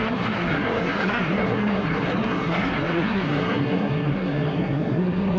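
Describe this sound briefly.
Dirt-track late-model stock car engine running at speed.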